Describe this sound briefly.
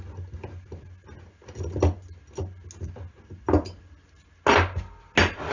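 A metal concho die set being handled and opened on a wooden workbench: scattered metal clinks and knocks on wood, with low handling rustle between them.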